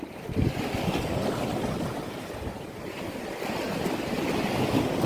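Sea surf washing over shoreline rocks, with wind buffeting the microphone.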